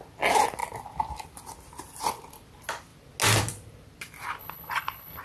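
Hands working glossy slime, making irregular sticky clicks and squelching pops. The loudest pop comes about three seconds in.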